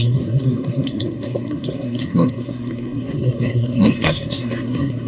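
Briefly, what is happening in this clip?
Cat licking and smacking a lickable paste treat (Ciao Churu) from a churu spoon: a string of small wet tongue clicks and smacks over a steady low hum.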